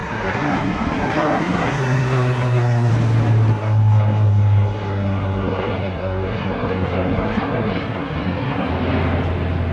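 Lockheed Martin C-130J Hercules flying overhead in a display pass, its four Rolls-Royce AE 2100 turboprops and six-bladed propellers giving a deep, steady drone. The drone is loudest from about one and a half to four and a half seconds in, and its pitch sits a little lower after that.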